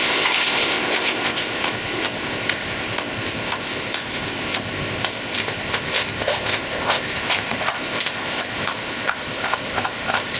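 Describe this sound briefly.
Steady rush of a river.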